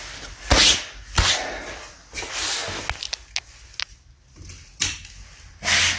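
Close handling noise: several sharp taps and clicks, mixed with brushing and rustling, as a hand and camera move over car batteries.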